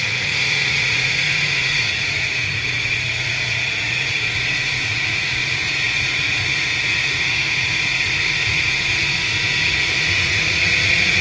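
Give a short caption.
Snowmobile engine running under way.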